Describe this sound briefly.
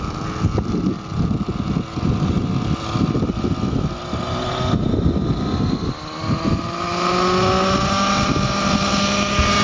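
YS 91 SRS two-stroke glow engine of an Align T-Rex 700N nitro RC helicopter, with its rotor.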